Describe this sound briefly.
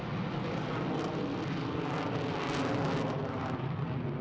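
Lockheed Martin F-22 Raptor's twin Pratt & Whitney F119 turbofans, loud and continuous as the jet maneuvers overhead, the pitch sweeping down and back up as it turns and passes.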